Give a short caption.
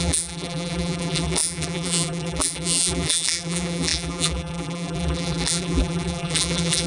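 Hand PVC pipe cutter snipping through the rubber of a halved tennis ball: a series of sharp, irregularly spaced clicks and snaps from the cutter's jaws and ratchet. A steady low hum runs underneath.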